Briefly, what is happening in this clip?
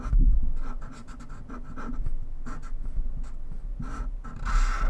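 Sharpie felt-tip marker rubbing across drawing paper in many short, repeated strokes as black ink is laid down.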